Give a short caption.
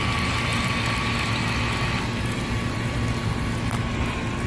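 Small electric drive motors of a 4WD amphibious RC stunt car whining steadily as its wheels churn through pool water, over a constant low hum.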